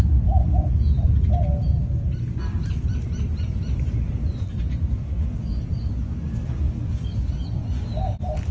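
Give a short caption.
Outdoor birdsong.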